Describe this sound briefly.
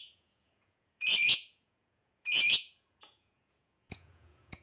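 Lovebird calling.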